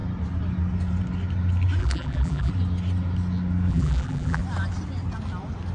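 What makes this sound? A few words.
engine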